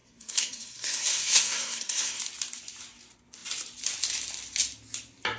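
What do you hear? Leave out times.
Strips of small plastic bags of diamond-painting drills crinkling and rustling as they are handled, in uneven bursts with fine crackles.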